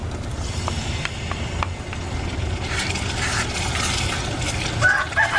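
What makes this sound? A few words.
rooster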